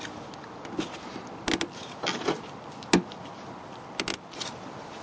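Plastic cable ties being worked tight around a radiator hose to clamp on a magnetizer: a handful of sharp, separate plastic clicks.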